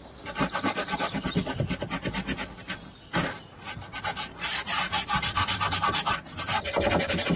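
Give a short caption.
Quick, rhythmic back-and-forth hand rubbing along the wooden edge of a credenza top, like hand sanding.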